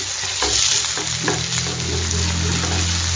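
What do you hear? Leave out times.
Onions, potatoes, broccoli and peas sizzling in oil in a frying pan while a wooden spatula stirs them, with repeated short scrapes and knocks of the spatula against the pan.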